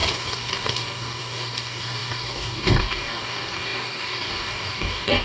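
Plastic wrap crinkling as sliced mushrooms are tipped from a plastic tray into an Instant Pot, with a thump about halfway through and a quick run of sharp knocks near the end.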